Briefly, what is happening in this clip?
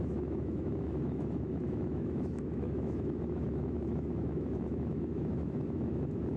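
Airbus A320 cabin noise in flight shortly after takeoff: the jet engines and the air rushing past the fuselage make a loud, steady low drone, heard from a window seat over the wing.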